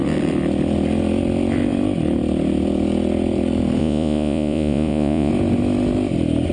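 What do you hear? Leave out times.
Yamaha WR450F's 450 cc single-cylinder four-stroke dirt-bike engine ridden hard on a rough woods trail, revving up and down constantly with the throttle.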